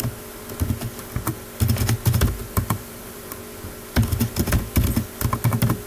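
Typing on a computer keyboard: irregular runs of key clicks with dull thumps, in short bursts with brief pauses.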